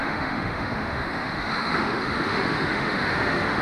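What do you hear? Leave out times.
Ocean surf breaking and washing up a sandy beach.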